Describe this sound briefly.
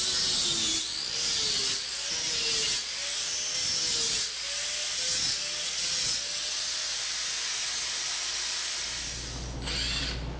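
Handheld power tool working on fibreglass and wood in a boat hull, running in stretches with its motor pitch dipping and rising under load over a steady high hiss.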